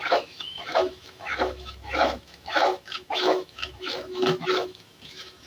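A spatula stirring and scraping a thick rice-flour and milk sandesh mixture around a metal pan, about two wet, squelching strokes a second. It is stirred constantly to keep the thickening mixture from sticking to the bottom of the pan.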